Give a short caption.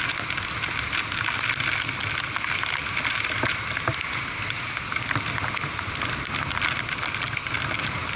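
Steady hiss of heavy rain, with many small raindrop ticks striking close to the microphone, heard while riding a scooter along a wet road.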